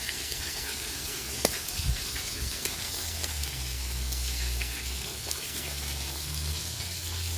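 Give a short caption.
Pork sizzling and crackling on a charcoal grill, a steady hiss dotted with small pops.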